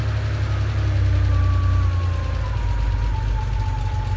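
Freshly rebuilt 1980 Porsche 911SC air-cooled flat-six running just after being started, its revs settling down to idle about two seconds in. A thin whine rides on top and slides slightly lower in pitch as the revs drop.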